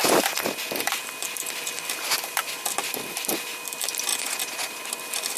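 Scattered, irregular clicks and taps of solid-core jumper wires being pushed into and pressed down on a plastic solderless breadboard.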